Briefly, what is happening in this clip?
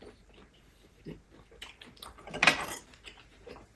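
Close-miked chewing and wet mouth sounds of a man eating steak: scattered soft clicks and smacks.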